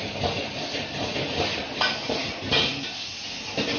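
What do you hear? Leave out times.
Wok stir-frying over a high gas burner: food sizzling and steam hissing.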